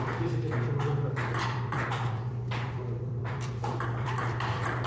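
Table tennis ball clicking and bouncing in irregular sharp knocks, over a steady low hum.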